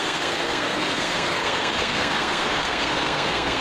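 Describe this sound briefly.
Road traffic noise: a steady hiss of passing vehicles that slowly swells.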